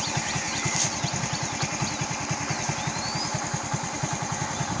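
An engine running with an even, fast low throb of about ten beats a second. Faint bird chirps come over it in the first few seconds.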